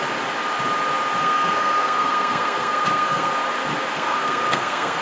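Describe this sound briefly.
ÖBB railjet coaches rolling past, pushed by an ÖBB class 1116 Taurus electric locomotive.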